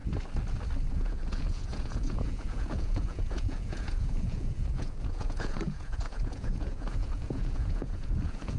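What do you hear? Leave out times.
Mountain bike descending a rocky singletrack: tyres, suspension and frame clatter over stones in a dense, irregular rattle, over a steady rush of wind on the camera microphone.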